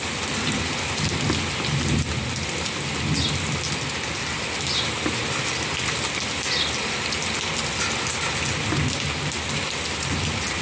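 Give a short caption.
Steady rain falling, an even hiss.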